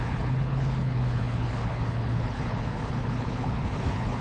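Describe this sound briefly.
Heavy diesel construction machinery running steadily under work.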